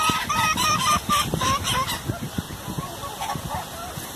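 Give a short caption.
Bantam chickens and golden pheasants feeding on shredded lettuce.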